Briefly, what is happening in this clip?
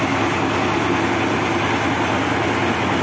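Diesel engine driving a homemade band sawmill, running steadily with no load: the band blade is turning but not cutting.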